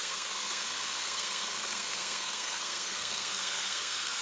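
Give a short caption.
Electric power drill running steadily, turning a toolpost drill spindle as its drill bit cuts into 316 stainless steel. Coolant mist hisses from the spray nozzle, and faint wavering whines come and go as the cut goes on.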